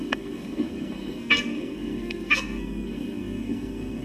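Domestic cat giving two short, high chirps about a second apart, each dropping quickly in pitch.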